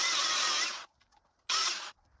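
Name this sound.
power tool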